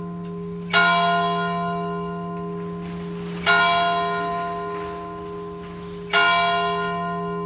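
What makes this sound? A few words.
church bell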